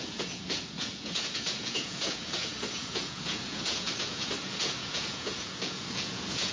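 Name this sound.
passenger train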